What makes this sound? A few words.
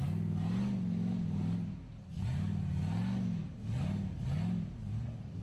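buggy engine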